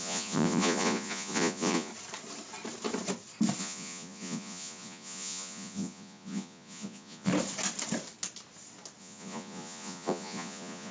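Cardboard diaper box being knocked, scraped and shoved across the floor as a toddler plays in it, with a run of knocks and rustles in the first two seconds and one sharp loud knock about seven and a half seconds in.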